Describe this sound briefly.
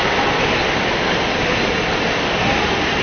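A steady, even background rush with indistinct murmuring voices, no single sound standing out.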